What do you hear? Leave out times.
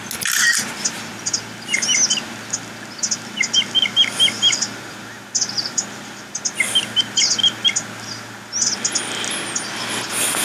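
Bird calls.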